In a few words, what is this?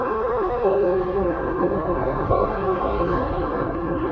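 freight train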